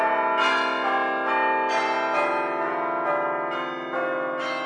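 Bells ringing in a sequence: several strikes, each ringing on under the next, fading slowly toward the end.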